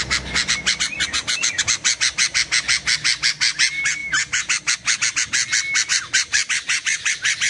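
Caged songbird calling in a fast, even chatter of sharp notes, about six a second, with two short clear whistles about four and six seconds in.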